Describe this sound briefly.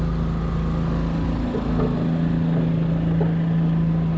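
A small engine running at a constant speed, a steady drone, with a few light knocks over it.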